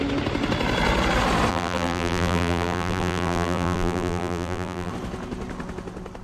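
Helicopter rotors beating in a fast, even rhythm, swelling to loudest about one and a half seconds in and then slowly fading as the helicopters fly off.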